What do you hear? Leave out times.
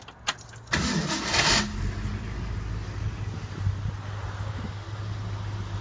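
The rebuilt 289 four-barrel small-block V8 of a 1966 Ford Mustang GT fastback starting: two clicks.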